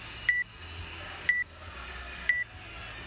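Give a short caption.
Workout countdown timer beeping.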